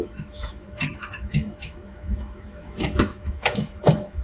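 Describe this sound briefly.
Irregular metallic clicks and knocks of a hand tool working on the evaporator coil's sheet-metal mounting in a commercial under-counter cooler, loosening it so the coil can be taken down. A faint steady hum runs underneath.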